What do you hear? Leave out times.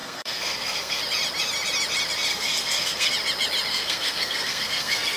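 Outdoor ambience by a flooded river.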